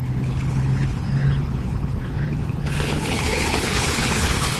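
Parking-lot traffic: a car's engine running as it drives across the lot, a steady low hum, joined about three seconds in by a broad rushing noise.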